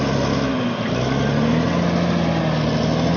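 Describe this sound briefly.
Caterpillar D6R XL crawler bulldozer's diesel engine running under load as it pushes rocky soil.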